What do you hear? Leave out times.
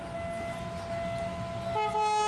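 WDM-3A diesel locomotive running as it slowly heads a goods train, with a steady low engine rumble and a steady whine.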